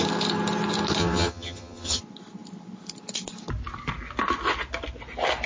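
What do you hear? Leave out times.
Handling sounds of a leather pancake holster as a 1911 pistol is pushed in and worked out: leather rubbing and creaking, with scattered sharp clicks.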